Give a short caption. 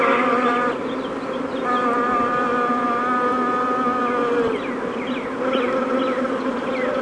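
Many bees buzzing together in a steady drone, with pitches that waver and overlap.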